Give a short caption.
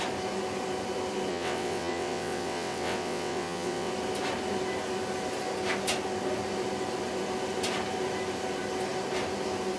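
HP Designjet 5000ps 42-inch large-format inkjet printer printing.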